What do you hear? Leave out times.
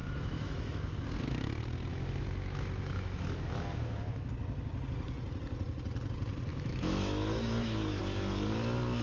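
Dirt bike engine running throughout.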